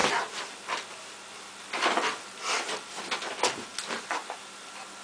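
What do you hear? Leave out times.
A Rottweiler scrambling about on a bed.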